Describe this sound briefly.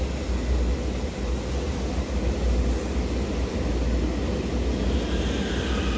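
Munich U-Bahn metro train running into an underground station: a loud, steady rumble of the train with rail noise.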